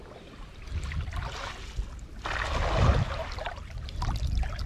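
Water sloshing and splashing in shallow, muddy water, with one louder wash of sound about two and a half seconds in.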